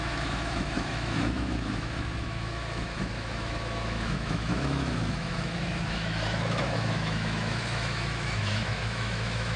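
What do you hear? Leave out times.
Diesel engines of a small Komatsu D20A crawler bulldozer and a dump truck running steadily at low revs.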